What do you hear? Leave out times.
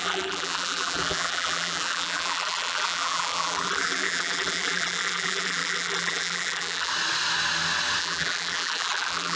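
KPT corded electric impact drill running and boring into wood and bamboo. The motor whine rises and falls in pitch as the trigger speed changes, across several short takes.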